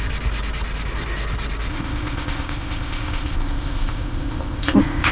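Alcohol marker nib scrubbing quickly back and forth on sketchbook paper, blending grey tones; the scratchy strokes stop about three and a half seconds in. A few light clicks follow near the end.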